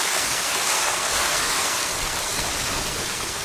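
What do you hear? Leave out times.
Waterfall: a steady rush of falling water.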